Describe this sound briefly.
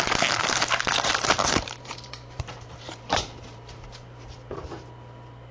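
Football card pack wrappers being torn open and crinkled in two long stretches, with scattered light clicks and taps in between as the cards are handled. A steady low hum runs underneath.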